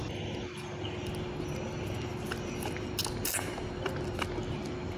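Baby monkey sucking at a milk bottle: scattered soft mouth clicks and smacks, with a few sharper clicks about three seconds in and again near the end, over a low steady hum.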